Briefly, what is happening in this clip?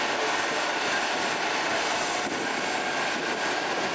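Steady mechanical drone of construction-site machinery, with a few faint steady tones in it.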